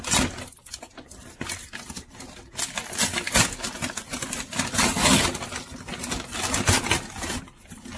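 Brown paper takeaway bag crinkling and rustling in irregular bursts as hands pull its folded handles apart to open it, the paper loudest about halfway through.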